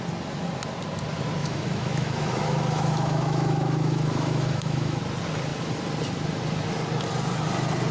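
A motor vehicle's engine hums, growing louder about three seconds in and then fading away, with a few faint clicks over it.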